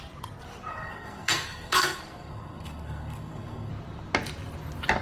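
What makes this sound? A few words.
spoon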